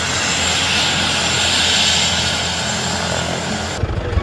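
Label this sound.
engine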